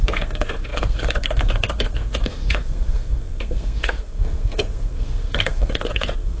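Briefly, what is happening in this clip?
Typing on a TRS-80 Model 100 keyboard: irregular clicking of keystrokes in quick runs with short pauses between them.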